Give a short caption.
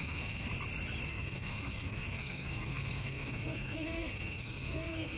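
Steady, high-pitched chorus of crickets and other insects, with frogs croaking in short runs of a few low notes several times.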